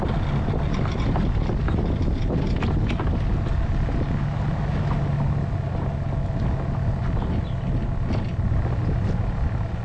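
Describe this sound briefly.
Road and wind noise from a small boat towed on its trailer: a steady low drone from the tow vehicle with scattered knocks and rattles.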